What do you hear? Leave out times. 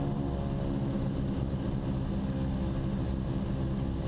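Ford Tri-Motor's three radial engines and propellers running steadily in cruise flight, heard from inside the cockpit.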